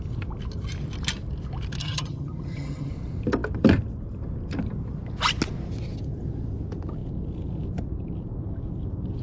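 Steady low rumble with scattered knocks and clicks of fishing gear being handled in a plastic pedal kayak. The loudest is a double knock about three seconds in, and another sharp knock follows about two seconds later.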